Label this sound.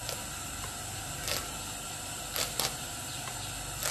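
cloth handling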